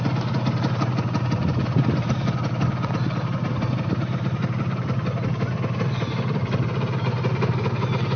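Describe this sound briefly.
Piaggio Ape 50's small two-stroke single-cylinder engine idling steadily.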